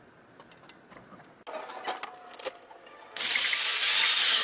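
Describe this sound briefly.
Metal workshop noises at a bench vise.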